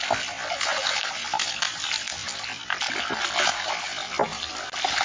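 A hooked fish thrashing at the surface of a pond, throwing up water in short, irregular splashes. The sharpest splash comes a little over four seconds in.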